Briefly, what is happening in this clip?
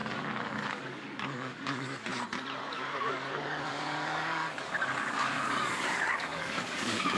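Rally cars on a tarmac special stage, passing one after another at full throttle.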